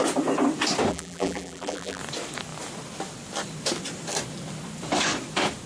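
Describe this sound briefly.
Handling noise: scattered short knocks, clicks and rustles.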